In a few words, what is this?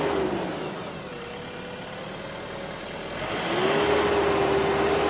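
tractor engine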